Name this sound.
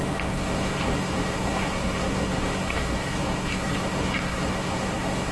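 mains hum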